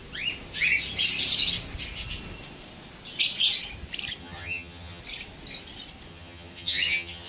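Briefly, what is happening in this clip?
A flock of African lovebirds in an aviary chirping: short, shrill calls from several birds, scattered at irregular intervals.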